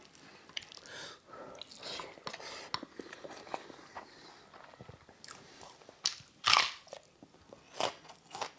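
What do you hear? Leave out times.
Close-miked chewing of a mouthful of food.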